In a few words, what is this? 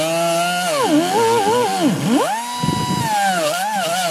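grinder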